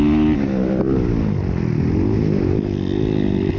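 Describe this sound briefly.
Motocross bike engine at race pace, its revs climbing and dropping again and again as the rider works the throttle around the dirt track.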